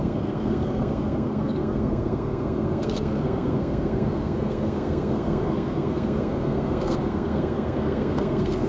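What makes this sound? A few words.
ship engine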